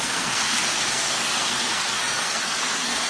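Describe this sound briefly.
Standard gauge tinplate electric toy trains running on three-rail steel track: a steady metallic rolling rumble of wheels and motors, which swells a few times as a train passes close by.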